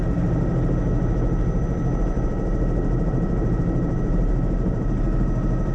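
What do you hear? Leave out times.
Helicopter in flight: a steady, unbroken drone of rotor and engine, heaviest in the low end, with a few thin high whining tones held constant over it.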